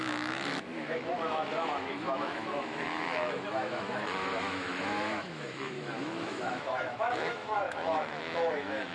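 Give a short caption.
Enduro motorcycle engines revving hard, their pitch rising and falling again and again as the throttle opens and closes, with more than one bike heard at once.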